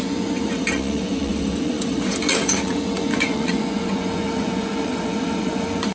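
Steady workshop hum with a few light metallic clinks scattered through it, as the stainless steel exhaust pipe is handled. The hum cuts off suddenly near the end.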